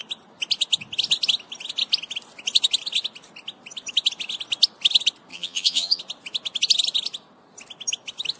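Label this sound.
goldfinch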